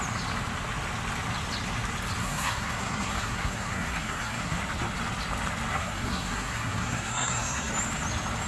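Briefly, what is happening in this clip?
Steady outdoor background noise: a low rumble under a soft hiss.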